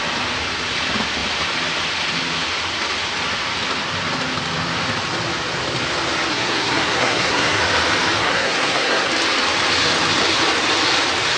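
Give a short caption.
Model train running on the layout's track out of view.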